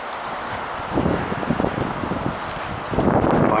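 A man's voice briefly near the end, over wind rumbling on the microphone, with a few soft, indistinct sounds a second or so in.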